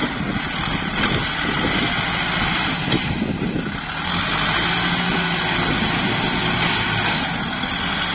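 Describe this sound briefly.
A farm tractor's diesel engine running steadily as the tractor pulls a disc plough through mud.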